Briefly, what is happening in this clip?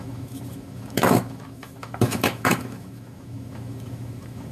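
Thin craft wire being wound and twisted with small pliers: light metallic clicks and scrapes.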